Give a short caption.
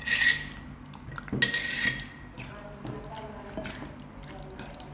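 Metal spoon clinking against a glass mixing bowl while stirring raw chicken pieces in their marinade. The clinks are sharp.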